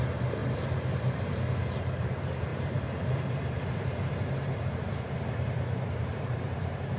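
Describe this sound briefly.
Steady low drone of a Viking river cruise ship's engines as the ship passes close by, even throughout.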